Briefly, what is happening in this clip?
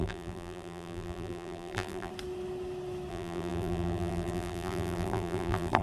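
Agricultural excavator's diesel engine running steadily while it works, with a constant hum and several sharp clanks and knocks at irregular intervals.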